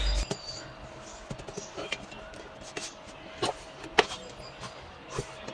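Scattered light clicks and knocks from a metal tortilla press and a ball of dough being handled on a stone counter, over a faint steady hum.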